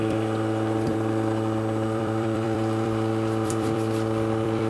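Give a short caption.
Small ultrasonic cleaner running with coins in its water tank: a steady, even buzzing hum.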